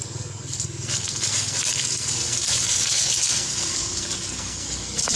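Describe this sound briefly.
Outdoor ambience: a low steady hum under a thin, steady high whine.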